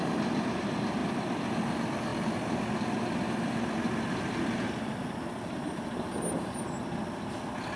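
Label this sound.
truck engine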